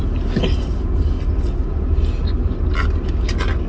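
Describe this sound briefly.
A person chewing a mouthful of fried chicken sandwich, with scattered short wet mouth clicks and smacks, over a steady low hum.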